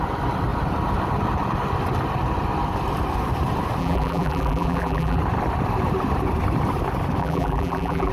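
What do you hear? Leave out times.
Dump truck's diesel engine running steadily while its bed tips and the load of soil and rock slides off, with wind buffeting the microphone.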